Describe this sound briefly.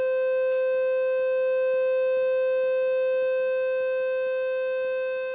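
Steady pure tone near 510 Hz with fainter overtones, from a salvaged car-audio loudspeaker driven by a frequency generator and sounding into a clear acrylic Kundt's tube. It is tuned to a lower resonance of the tube (the harmonic below 765 Hz), so a standing wave forms inside.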